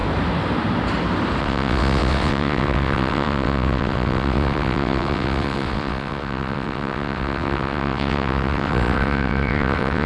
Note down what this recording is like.
An der St. Georg Kirche. Der Strassenverkehr und das Läuten der 12Uhr Glocken. At the St. Georg Church. The street traffic and the ringing of the 12o clock bells. Projekt - Stadtklang//: Hörorte - topographic field recordings and social ambiences